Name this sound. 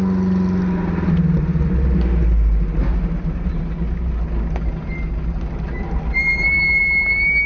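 car engine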